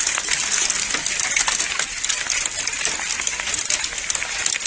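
Volcanic lapilli and ash pattering on a car roof and the ground around it: scattered sharp ticks at an irregular pace over a steady hiss.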